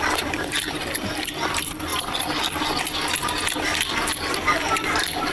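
Close-up wet eating sounds: fingers squelching and mixing water-soaked rice (panta bhat) with fish by hand, with chewing and lip-smacking. These come as a dense run of short, wet clicks and smacks.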